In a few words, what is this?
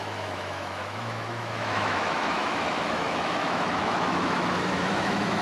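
car engine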